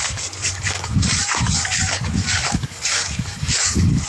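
Footsteps through tall grass: irregular swishing and rustling strokes, with a few dull low thuds from about a second in.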